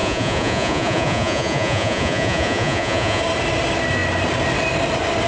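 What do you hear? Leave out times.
Freight train of autorack cars rolling past close by.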